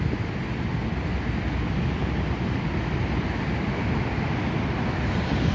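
Heavy typhoon swell breaking on the beach: a steady rushing and low rumbling of surf, with wind buffeting the microphone.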